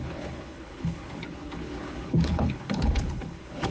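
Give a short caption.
A handful of dull thumps and knocks.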